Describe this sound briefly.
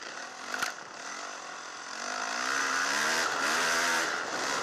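Dirt bike engine at full throttle, revving up with rising pitch, under heavy wind rush on a helmet camera.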